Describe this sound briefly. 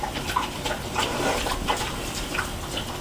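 Two pot-bellied pigs eating from bowls: faint, irregular chewing smacks and clicks.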